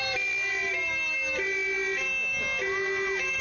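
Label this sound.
fire engine siren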